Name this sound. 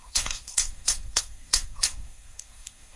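hot air gun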